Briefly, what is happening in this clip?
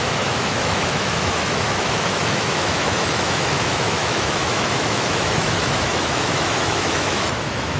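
Gullfoss waterfall and the white-water rapids of its river, a steady, even rush of falling and tumbling water.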